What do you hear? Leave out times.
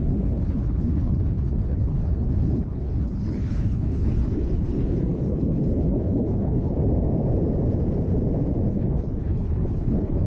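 Skydiver's freefall wind rushing over the camera microphone, a loud steady roar of air.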